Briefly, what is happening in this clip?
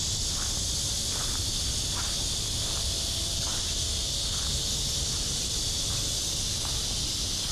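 A steady high-pitched drone of summer insects.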